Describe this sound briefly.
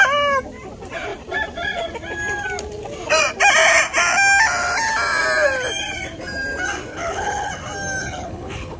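A large flock of free-range native chickens: several roosters crowing one after another and overlapping, with hens clucking beneath.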